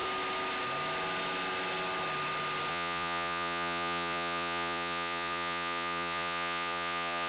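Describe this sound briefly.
Electric motor and spinning propeller of an RC motor glider under power, picked up loud by the onboard camera's microphone: a steady high whine over a rush of air noise.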